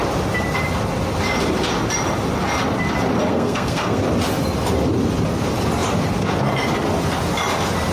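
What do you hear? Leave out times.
Kitchen-waste sorting machine running: a paddle rotor turns over a perforated steel screen and tumbles food waste against it. The result is a steady loud mechanical rumble with irregular clattering knocks and brief high metallic squeaks.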